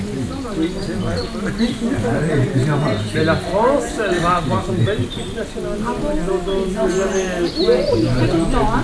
trail leading east from Porto da Cruz - the French
(binaural) a group of French hikers taking a break on the trail